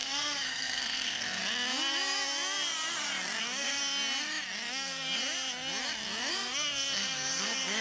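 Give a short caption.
Radio-controlled model car motors running at high pitch, rising and falling constantly as the cars speed up and slow down, with more than one pitch at times.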